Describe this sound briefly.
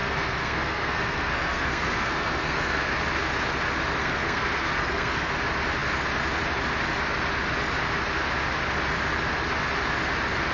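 Steady, loud noise of running machinery with a low hum underneath, unchanging and with no separate knocks or impacts.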